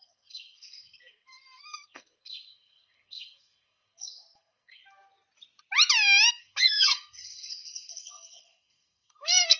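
Indian ringneck parakeet making soft chirps and a short trill, then loud, sharp calls: two about a second apart and another just before the end.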